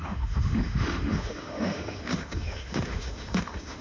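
A yearling colt grazing close up: quiet tearing and chewing of grass, with a few short, crisp tears, the loudest a little past two seconds in.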